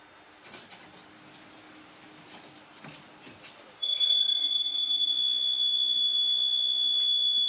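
Tatra T6A5 tram's door-closing warning: a loud, steady, high-pitched beep starts about three and a half seconds in and holds without a break. Before it there is only the car's low steady hum and a few sharp clicks.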